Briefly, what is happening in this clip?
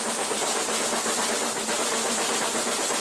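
A steam-hauled train running, heard from a carriage just behind the locomotive: a loud, steady rattle of wheels and train.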